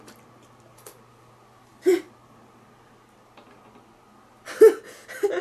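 Swimming goggles being pulled on and adjusted, with faint rustling handling sounds over a low steady hum. There is one short louder sound about one and a half seconds in, and a few short vocal noises near the end.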